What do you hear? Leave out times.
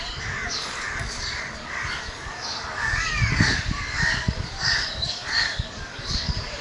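Birds chirping and calling in many short, quick notes.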